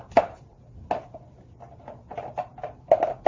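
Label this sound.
hamster ball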